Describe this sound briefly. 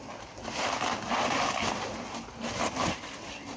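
A machete chopping at a banana plant's stem, with rustling of dry banana leaves.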